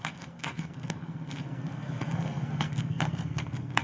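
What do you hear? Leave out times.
Sewing needle pricking holes through a paper design into a soft pillow.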